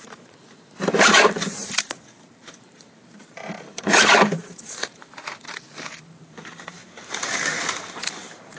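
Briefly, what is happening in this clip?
Stiff plastic mesh sheets being handled on a worktable.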